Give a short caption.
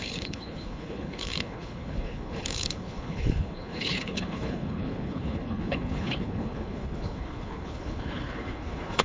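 Hand socket ratchet clicking in short repeated bursts, one with each back-swing, as it drives concrete screw anchors to fix a stainless steel drinker bowl.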